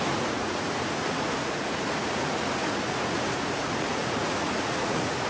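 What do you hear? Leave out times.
South Boulder Creek's rushing water: a loud, steady rush of fast-flowing creek with no change in level.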